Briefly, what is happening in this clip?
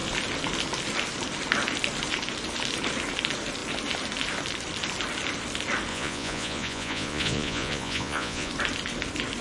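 Heavy rain falling steadily, a dense patter of individual drops over a continuous hiss.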